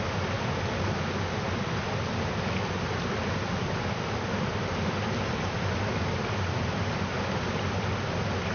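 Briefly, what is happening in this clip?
Fast stream rushing and churning over rocks in a steady, loud whitewater roar.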